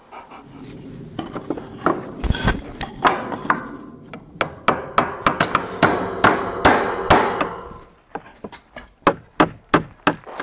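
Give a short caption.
Hammer blows on wood, as in nailing, coming in several bursts.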